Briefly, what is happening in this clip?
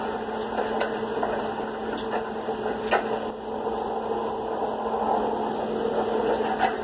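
A steady hum with muffled background sound and a few faint clicks.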